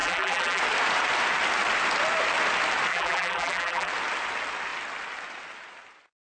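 Large audience applauding, the clapping fading away steadily and cutting off to silence near the end.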